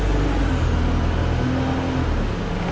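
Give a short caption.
Interior sound of an Alexander Dennis Enviro200 single-deck bus on the move: its diesel engine running steadily under road noise.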